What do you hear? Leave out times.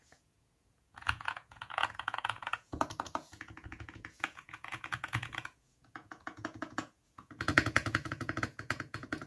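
Typing on an Epomaker SK64 mechanical keyboard with lubed Gateron Brown tactile switches and PBT keycaps, modded with internal sound-dampening foam, three layers of tape and Holee-modded stabilizers.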